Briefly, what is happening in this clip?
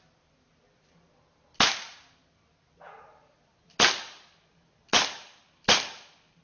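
Red Alert gas-cartridge (CO2) air pistol firing BBs.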